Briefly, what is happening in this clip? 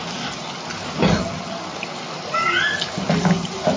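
Wooden spoon stirring a thin milk-and-flour mushroom sauce in a pan, a soft wet scraping and sloshing.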